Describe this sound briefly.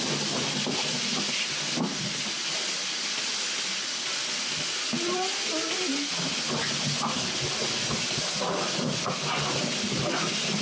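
Tap water running steadily into a plastic basin of water.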